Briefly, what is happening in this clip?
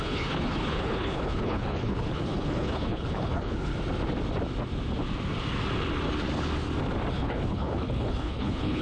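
Steady road and engine noise of a moving vehicle, with some wind on the microphone.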